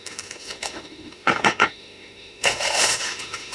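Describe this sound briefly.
Lip balm tubes and a plastic zip-top bag being handled: small ticks.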